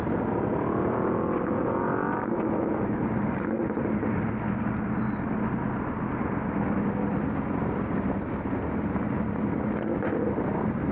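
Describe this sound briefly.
Motorcycles running at low speed.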